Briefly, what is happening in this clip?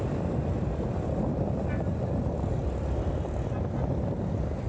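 Riding a motorbike along an open road: a steady, loud rush of wind and engine noise.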